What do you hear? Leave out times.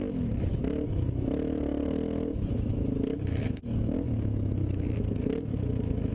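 Dirt bike engine running hard along a trail, its revs rising and falling with the throttle.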